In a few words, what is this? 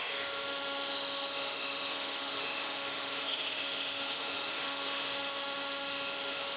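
power saw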